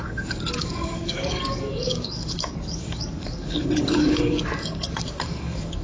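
Sparse small clicks and light metal knocks from the opened pump head of a Symbol single-stage rotary vane vacuum pump as it is handled and turned by hand.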